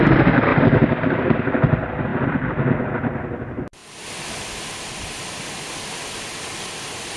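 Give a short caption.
Thunder.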